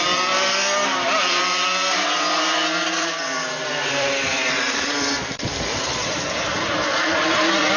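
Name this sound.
moped engine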